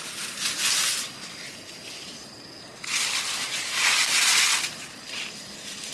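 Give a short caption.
Leafy plants pulled up and torn by hand, in repeated bursts of rustling and tearing.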